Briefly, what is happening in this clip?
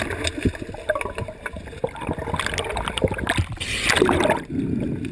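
Underwater water noise heard through a submerged action camera housing as a snorkeler swims: a burst of splashing.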